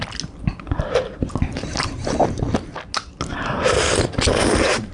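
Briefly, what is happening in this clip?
Close-miked eating of soup and noodles: slurps from a ladle, wet chewing and small mouth clicks.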